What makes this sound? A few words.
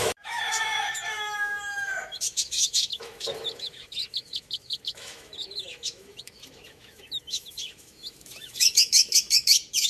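chick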